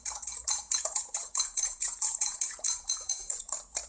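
Metal fork beating two raw eggs in a ceramic bowl, clinking against the bowl in rapid, even strokes, several a second.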